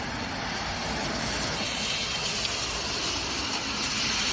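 Tesla Model 3 Performance sliding sideways on wet asphalt: a steady rushing hiss of tyres throwing water, with no engine note, growing somewhat louder in the second half.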